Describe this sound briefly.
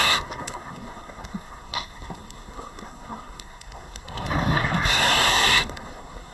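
Scuba regulator exhaust bubbles from the diver's breathing.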